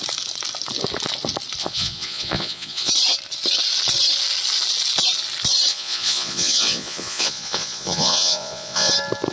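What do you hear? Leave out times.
Sliced onions sizzling in hot oil in an iron kadai, with a metal spatula scraping and clattering against the pan as they are stirred.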